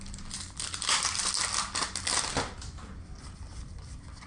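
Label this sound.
card pack wrapper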